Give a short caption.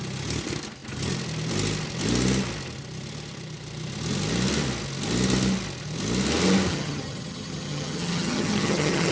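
1964 Renault Dauphine Gordini's small four-cylinder rear engine running after standing for months, cold and damp.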